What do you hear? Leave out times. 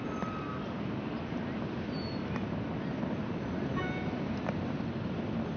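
Steady low rumble of road traffic, with a few faint, short, high bird chirps scattered through.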